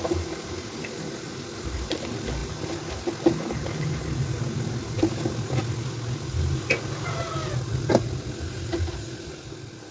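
Scattered sharp clicks and knocks over a faint low rumble, with a short falling cat meow about six and a half seconds in.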